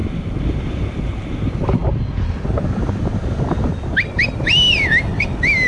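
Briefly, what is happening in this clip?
Wind rushing steadily over the microphone of a camera flying with a tandem paraglider, with several high sliding calls over it.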